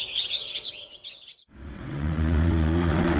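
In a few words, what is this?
birds, traffic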